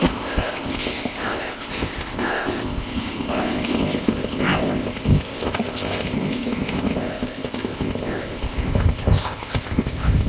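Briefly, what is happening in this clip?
Trek Fuel EX 9.8 29 mountain bike riding down a wet trail: tyre noise and frequent knocks and rattles as it goes over bumps, with wind on the microphone.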